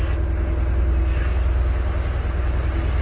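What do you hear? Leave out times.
Vaporetto water bus's diesel engine rumbling steadily as the boat cruises.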